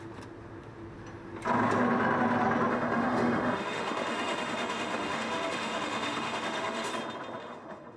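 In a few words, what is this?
bakery machine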